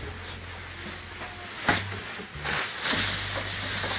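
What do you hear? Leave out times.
Armfuls of fresh leafy fodder rustling and crackling as they are pushed into a wooden goat feeding trough.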